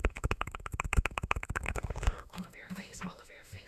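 Rapid tapping of long fingernails on a plastic foundation bottle, about ten taps a second, for the first two seconds or so, then soft whispering close to the microphone.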